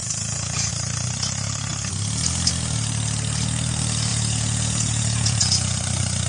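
Tractor engine running steadily at a low pitch, its note shifting slightly about one and a half seconds in and again near the end.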